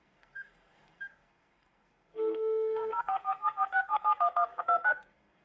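Phone dialing a call: two short high beeps, then a steady dial tone about two and a half seconds in, followed by a rapid string of about fourteen touch-tone (DTMF) dialing tones.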